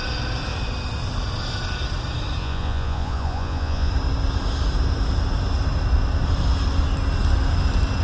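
Align T-Rex 550E radio-controlled helicopter's brushless electric motor and rotors whining steadily overhead, a little louder in the second half, over a low rumble of wind on the microphone.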